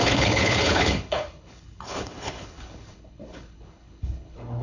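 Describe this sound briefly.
Electric sewing machine stitching a seam in fabric.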